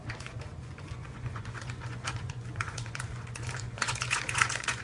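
Clear plastic bag of pancake mix crinkling and crackling as it is shaken and squeezed to empty the mix into a bowl. The crackles grow denser and louder about four seconds in.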